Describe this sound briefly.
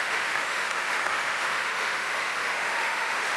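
Audience applauding, steady and sustained.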